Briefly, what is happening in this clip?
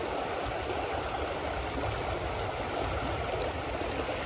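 Shallow creek water running over rocks in a steady, even rush.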